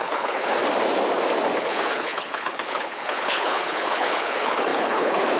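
Steady rush of water and wind around a sailboat under way offshore, with a few short clicks from the boat.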